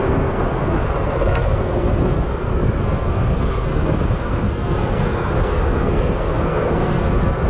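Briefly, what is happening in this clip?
Yamaha XMAX maxi-scooter riding along the road: its single-cylinder engine runs steadily under constant wind and road noise.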